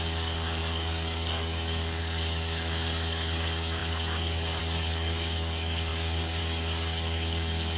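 Small airbrush compressor running with a steady hum, under the hiss of air from the airbrush spraying nail colour.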